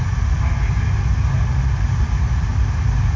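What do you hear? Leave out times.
Artificial surf-wave machine running: a sheet of pumped water rushing continuously up and over the curved ramp, heard as a steady low rumble with a fainter hiss of water above it.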